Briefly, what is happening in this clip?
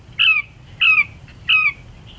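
Male Coturnix quail calling.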